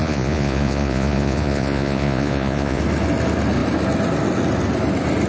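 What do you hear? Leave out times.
Diesel-hauled passenger train crossing a steel railway bridge: the locomotive's engine running under the steady rumble of the coaches, growing louder as the train comes nearer.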